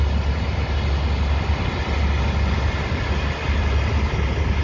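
Vintage John Deere row-crop tractor's engine running steadily as it drives slowly past, a continuous low rumble.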